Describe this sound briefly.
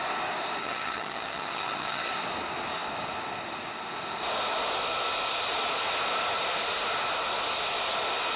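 F-35A's Pratt & Whitney F135 turbofan running at idle: a steady rushing roar with a high, even turbine whine.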